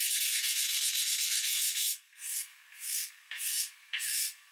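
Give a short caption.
Sandpaper rubbed by hand over a Douglas-fir board, sanding hardened wood filler flush.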